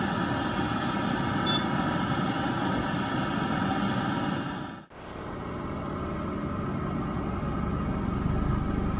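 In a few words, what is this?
street traffic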